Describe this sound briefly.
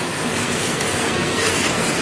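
Intermodal freight train's well cars rolling past steadily, steel wheels running over the rail joints.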